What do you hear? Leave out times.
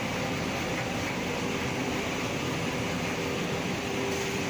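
Waste textile recycling line running: a dense, steady machinery noise with a constant pitched hum and no change in pace.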